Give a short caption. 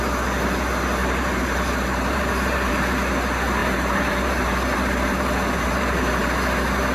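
Electric commuter trains at a station platform: a steady low hum with running noise.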